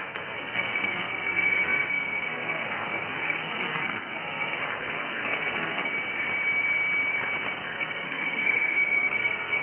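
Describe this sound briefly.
Shortwave radiofax (weather fax) signal heard through a receiver's audio: a steady high tone over a bed of hiss and crackling static.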